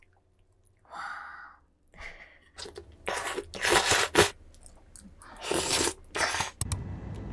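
Slurping of thin-cut squid sashimi noodles dressed in sea cucumber intestine sauce: a few soft wet sounds, then a run of loud, sharp slurps. Near the end it gives way to a steady low street hum.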